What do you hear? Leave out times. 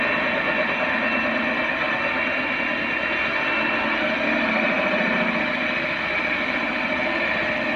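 Cordless drill running steadily with a carbide bit grinding through the wall of a water-wetted glass liquor bottle, the hole nearly through.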